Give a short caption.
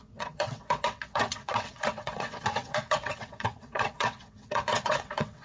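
Metal spoon tossing sliced vegetables and dressing in a plastic bowl.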